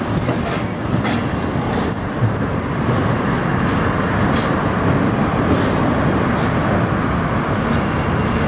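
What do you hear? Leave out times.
Freight train of double-stacked containers rolling across a steel truss railway bridge: a steady rumble and rattle of wheels on rail.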